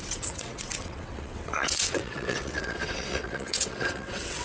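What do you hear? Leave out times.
Light metallic clicks and small rattles as bonsai training wire is handled and cut.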